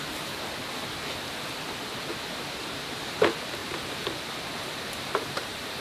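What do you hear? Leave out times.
Machete chopping a green bamboo pole.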